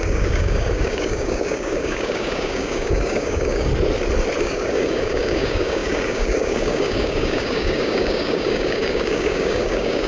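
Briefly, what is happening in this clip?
Water gushing from an outlet pipe and splashing into a canal: a steady rushing and splashing. Wind buffets the microphone in uneven gusts over it.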